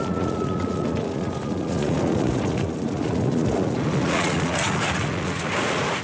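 A house fire burning with a steady roar, while a fire-engine siren's tone slides down and fades in the first two seconds. Sharp crackles break in from about four seconds on.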